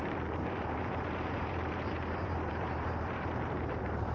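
Wind rushing over the camera microphone on a moving motorcycle, with the bike's engine running steadily as a low hum underneath.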